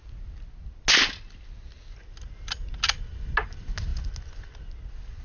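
A single suppressed shot from a .308 rifle fitted with a Q Thunder Chicken suppressor: one sharp crack about half a second in. A few faint short clicks follow about two seconds later.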